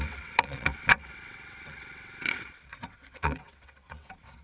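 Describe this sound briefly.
Race quad's engine revving hard, its pitch rising and falling.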